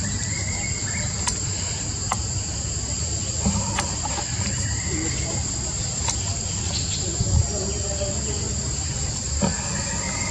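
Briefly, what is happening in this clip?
Steady high-pitched insect drone.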